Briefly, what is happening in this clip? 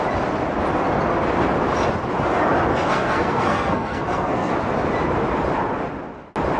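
Freight train of loaded tank cars rolling past, a loud rushing of steel wheels on rail.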